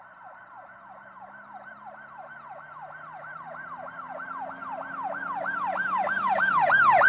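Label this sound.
siren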